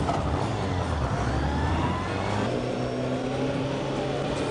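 Honda CBR600's inline-four engine pulling away and accelerating, its note changing about halfway through and then running steady.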